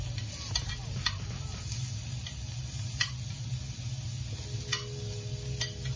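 Pigeon breasts sizzling steadily in hot oil in a frying pan, with a series of sharp clicks as a metal spoon taps and scrapes chopped onion off a plate into the pan.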